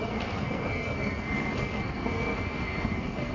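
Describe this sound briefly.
Escalator running: a steady mechanical rumble with a thin, steady high-pitched whine over it.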